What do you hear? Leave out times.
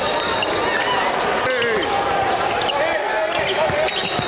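Live basketball game sound in a gym: a ball bouncing on the hardwood and sneakers squeaking, with players' and spectators' voices.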